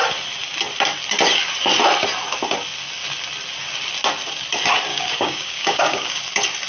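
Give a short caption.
A metal spatula stirs and scrapes vermicelli upma around a metal pan in irregular strokes, with knocks against the pan, over a steady sizzle of frying as the dish finishes cooking.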